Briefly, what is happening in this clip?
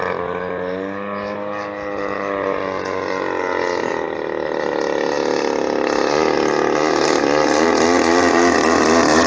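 DLE 61 two-stroke petrol engine of a 2.2 m GB-models Yak-55M aerobatic model plane running in flight, its pitch rising and falling as it throttles and sweeps past.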